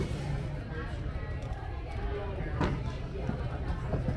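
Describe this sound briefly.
Plates, a platter and metal cutlery being moved about on a table.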